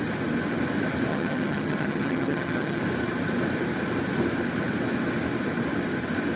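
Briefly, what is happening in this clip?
Steady mechanical hum, even in level throughout, over a pot of soup simmering on the stove.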